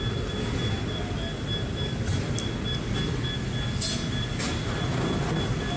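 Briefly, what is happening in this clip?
Steady low rumble of road traffic.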